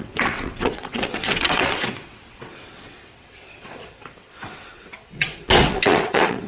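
Wooden door being handled and opened, with a run of clicks and knocks, then a heavier thump and rattle about five seconds in.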